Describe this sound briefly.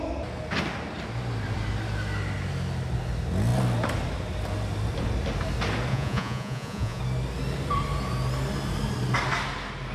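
Bajaj Pulsar stunt motorcycles running and revving on a concrete arena floor.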